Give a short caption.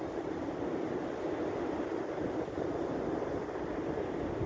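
Steady rushing of surf breaking on a sandy shore, mixed with wind on the microphone.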